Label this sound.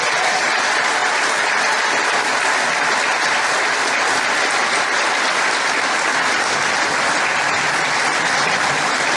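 applause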